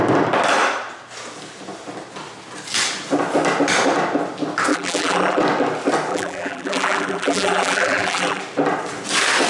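Cardboard shipping box being pulled and torn open by hand to free the wooden crate inside: a run of ripping and crinkling bursts of cardboard, the loudest near the end.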